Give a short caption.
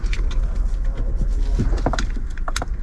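Scattered light clicks and knocks of parts and tools being handled during a car-audio installation, over a steady low hum.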